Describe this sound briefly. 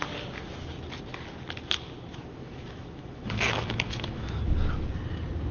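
Paper sandwich wrapper crinkling in scattered sharp clicks as it is unwrapped.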